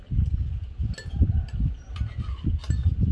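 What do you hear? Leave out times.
Scattered light clicks and clinks of kitchenware being handled, over a low rumble.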